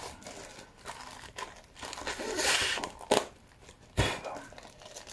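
Tough single-use plastic food packaging being crinkled and pulled open by hand, with a longer tearing rasp a little past halfway and a sharp snap soon after.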